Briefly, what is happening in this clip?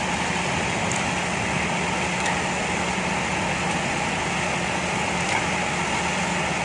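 Heavy machinery engines running steadily with an even low hum, from a hydraulic excavator at work and the dump truck it is loading, with a few faint knocks.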